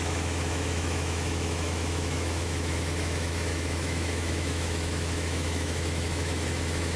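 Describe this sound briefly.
Small single-engine aircraft's piston engine and propeller droning steadily, heard from inside the cockpit.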